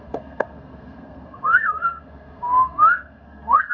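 A person whistling three short notes that slide upward in pitch, after two sharp clicks in the first second.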